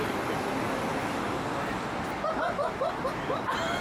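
Steady city street traffic noise, with people's voices talking indistinctly from about halfway through.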